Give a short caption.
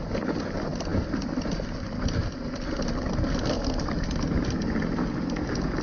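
Mountain bike rolling down a rocky dirt trail: steady tyre crunch on gravel and stones with constant small rattles and ticks from the bike.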